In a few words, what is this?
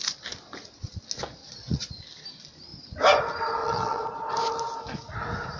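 dog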